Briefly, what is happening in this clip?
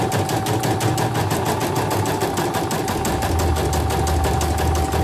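CNY computerised embroidery machine stitching a test design after repair: a rapid, even needle clatter with a whine that comes and goes.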